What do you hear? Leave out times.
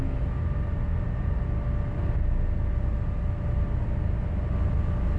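A boat's engine running steadily under way: a constant low rumble with a faint steady whine above it.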